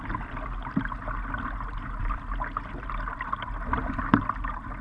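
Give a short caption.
Kayak moving on a river: water splashing and sloshing along the hull with paddle strokes, over a low rumble.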